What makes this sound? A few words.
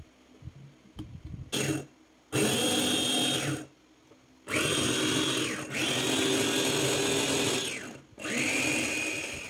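food processor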